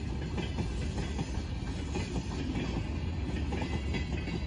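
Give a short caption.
Freight train of open gondola wagons rolling past close by, a steady rumble of wheels on rail.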